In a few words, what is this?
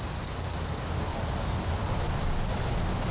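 footsteps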